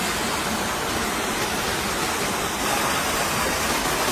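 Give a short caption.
Small waterfall and stream water rushing steadily.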